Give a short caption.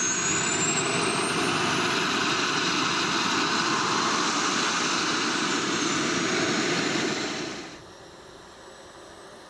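Four Jetsmunt 160 model gas turbines of a giant RC Avro Vulcan running on the ground.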